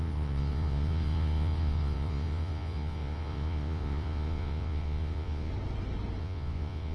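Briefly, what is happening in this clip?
SRT Qishuyan diesel-electric locomotive 5247 running with a steady deep engine drone as it hauls a container freight train past, with the loaded container wagons rolling along the rails.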